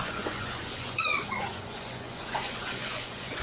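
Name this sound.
kitten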